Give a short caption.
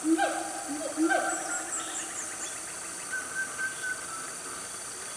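Siamangs calling.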